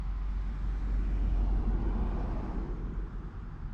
national moment of reflection ... minute's silence in memory of the queen ... went out and placed a xlr sass on bench to zoom h5 ... just to mark the passing of this moment ...
England, United Kingdom, September 2022